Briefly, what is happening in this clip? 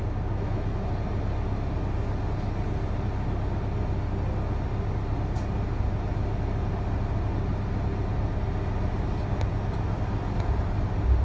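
Inside a moving double-decker bus: a steady low engine hum and road noise.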